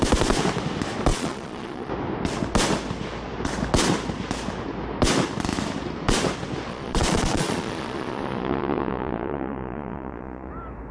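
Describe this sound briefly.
Aerial fireworks display: firework shells bursting in a rapid barrage of some thirty sharp bangs, each trailing an echo.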